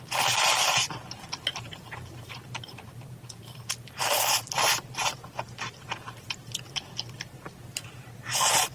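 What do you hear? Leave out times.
Close-miked eating of spicy seafood noodle soup (jjamppong): loud bursts of slurping and biting, several in pairs, with quieter chewing clicks between them.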